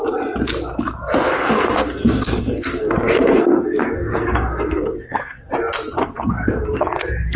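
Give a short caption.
Close-miked chewing and mouth sounds of a person eating rice with pork and Chinese-greens soup, with many short, sharp clicks scattered through.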